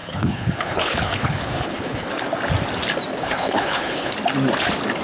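Wind on the microphone over outdoor ambience, with a few short, high bird chirps about two and a half seconds in.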